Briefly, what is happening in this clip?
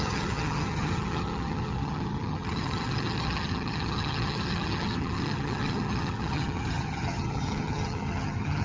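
Two tractor diesel engines, a Swaraj 855 and a New Holland 3630, running hard under full load in a tug-of-war pull.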